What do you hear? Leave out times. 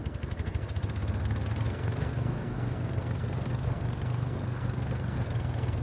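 Engine-driven portable rice thresher running steadily as rice stalks are fed into it, a low engine hum under a dense rushing noise.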